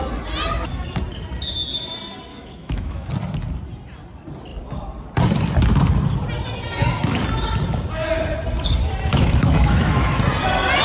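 Volleyball rally: players calling out to each other, with sharp smacks of the ball being hit. The loudest smack comes about halfway through, another follows later.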